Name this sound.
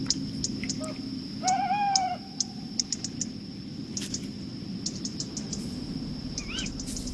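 owl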